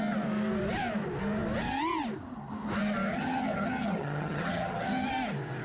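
Racing drone's four T-motor F80 Pro 1900kv motors and three-blade 5-inch props on 6s power, whining loudly with the pitch rising and falling over and over as the throttle changes, with a brief letup a little past halfway.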